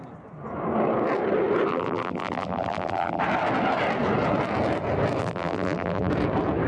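Su-22 fighter-bomber's single Lyulka AL-21F turbojet as it passes overhead in a display turn: the jet noise swells sharply about a second in, then stays loud and steady with a ragged crackle.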